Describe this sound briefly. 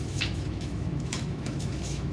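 A strip of paper being folded back and forth and creased by hand: scattered short crisp crackles and rustles, over a steady low hum.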